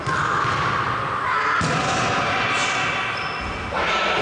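Kicks and punches smacking into focus mitts, three sharp strikes each with a long echo of a large gym hall.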